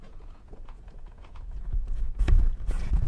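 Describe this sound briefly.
Hand wire crimper squeezing a butt splice connector onto a wire.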